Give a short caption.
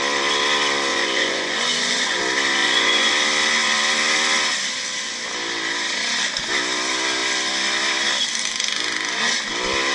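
Single-cylinder two-stroke engine of a 1955 Maico motocross bike, heard from on board, revving up and easing off over and over as the rider works through the gears. Its pitch climbs with each pull and drops back at each shift or turn.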